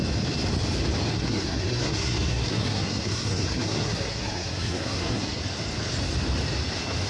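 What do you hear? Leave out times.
Intermodal freight train rolling past at close range: the steel wheels of its trailer-carrying flatcars running on the rails in a loud, steady rumble.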